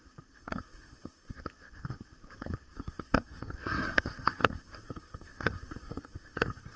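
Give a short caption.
Walking sounds of a person with a dog on a leash on pavement.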